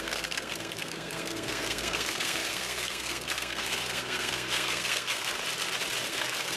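Rain pelting a moving vehicle's roof and windshield, a dense steady patter over the low hum of the car on the road.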